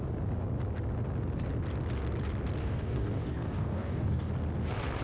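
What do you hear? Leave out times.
Motorcycle riding at highway speed: a steady low rumble of wind buffeting the microphone, mixed with engine and road noise.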